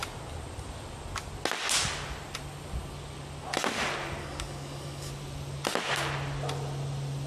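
Umarex TR50 .50 caliber CO2 revolver firing Devastator rounds, one shot about every two seconds: three sharp double cracks, then a fourth at the very end. The shooter suspects the CO2 is running low and the shots are getting weaker.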